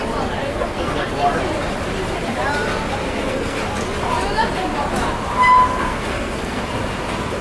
Taking the 'outside' escalator which ascends the 6 floors of the Centre Pompidou, Paris.
Paris, France, 24 July 2010, 15:30